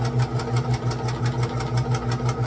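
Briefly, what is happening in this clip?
Electric sewing machine running a straight stitch, its motor humming under a rapid, even needle rhythm as it sews a seam through dress fabric.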